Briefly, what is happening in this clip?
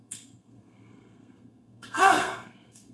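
A woman eating a creamy dessert.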